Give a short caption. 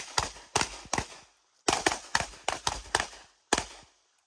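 Several pistols firing at will along a shooting line, sharp shots in quick uneven clusters that overlap.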